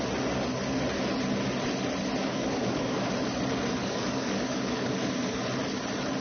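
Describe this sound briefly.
Lockheed P-3C Orion's four Allison T56 turboprop engines running at taxi power, a steady propeller drone under a high turbine whine.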